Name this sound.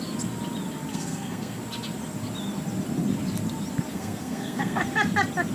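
bird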